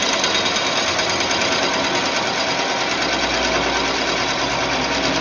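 FDY-6L line-straightening machine running with a thin metal rod fed through its rollers: a steady, very fast mechanical rattle, with a low hum joining about two and a half seconds in.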